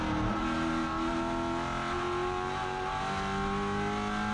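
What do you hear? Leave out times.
Holden Commodore race car engine at full racing load, heard from inside the stripped cockpit. The pitch climbs hard through the gears and drops sharply at each upshift.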